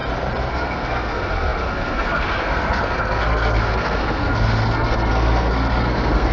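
Model tank locomotive and goods wagons running along garden railway track: a steady rumble of wheels on rails with a low hum, growing gradually louder.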